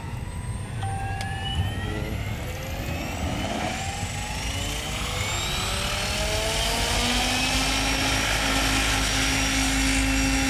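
Radio-controlled helicopter spooling up on the ground: its motor and rotor whine rises steadily in pitch and grows louder. About six and a half seconds in, a deeper steady hum settles in as the rotor comes up to speed, and the helicopter lifts off near the end.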